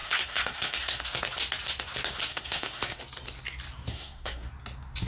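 A deck of oracle cards being shuffled by hand: a fast run of crisp papery clicks and slaps as the cards are dropped from hand to hand, thinning to a few scattered clicks about four seconds in.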